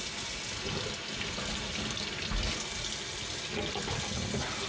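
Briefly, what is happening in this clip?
Kitchen tap running steadily into a stainless steel sink while a small brush scrubs boiled fish bone under the stream.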